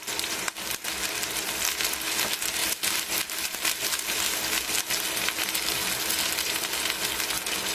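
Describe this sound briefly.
Chicken pieces frying in oil in a stainless steel pan, sizzling with a steady, dense crackle of small spattering pops.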